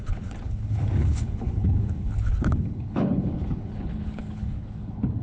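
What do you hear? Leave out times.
Knocks and thumps from a wooden, wire-mesh rabbit hutch being opened and reached into.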